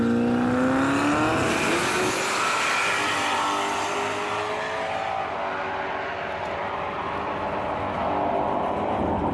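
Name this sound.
car engine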